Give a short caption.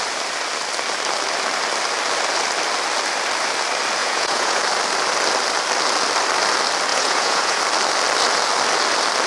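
Heavy rain falling steadily on a paved street: an even, unbroken wash of noise.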